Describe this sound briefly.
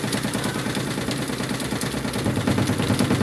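Von Hotpoint top-loading washing machine's drum spinning at high speed with the lid open.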